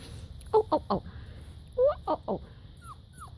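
Young puppies whining and yelping in short high cries that slide down in pitch: a quick cluster of three about a second in, another three at about two seconds, then a few fainter ones.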